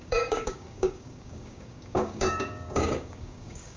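Metal cookware clanking as a stainless steel saucepan is fetched and handled: a few sharp knocks with short metallic rings just after the start, then another cluster of knocks and rings past the middle.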